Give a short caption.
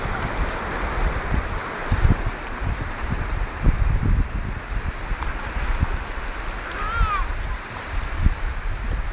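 Wind buffeting the microphone in irregular low gusts over a steady hiss of sea water and surf.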